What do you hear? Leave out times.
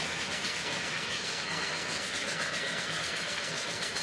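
Union Pacific 844, a 4-8-4 steam locomotive, standing and venting steam with a steady hiss that does not let up.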